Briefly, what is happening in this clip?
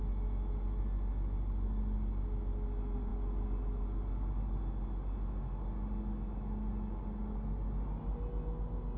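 Crane's engine running under load while hoisting, a steady low rumble with tones that drift slightly up and down in pitch.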